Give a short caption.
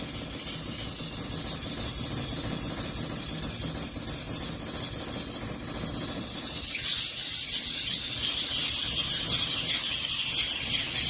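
Steel kitchen knife blade being sharpened on a whetstone.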